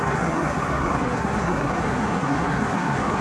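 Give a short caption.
Crane truck's engine running steadily, a continuous low hum with no change in speed.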